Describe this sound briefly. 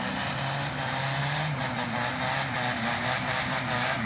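Engines of off-road rally cars revving hard in a muddy bog, with the pitch repeatedly rising and falling as the drivers push through the mud.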